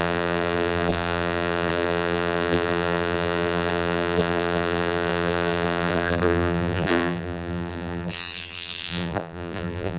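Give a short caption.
Metal lathe running steadily with a fixed whine while turning a long slender parallel-clamp screw between centres.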